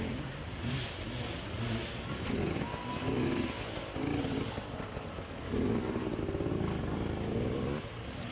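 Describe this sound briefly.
Dirt bike engines revving up and down unevenly as riders pick their way up a rocky climb, with spectators talking and calling out throughout.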